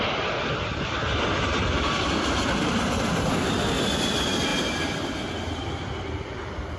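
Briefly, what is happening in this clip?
Boeing 747 four-engine jet airliner flying low overhead on final approach.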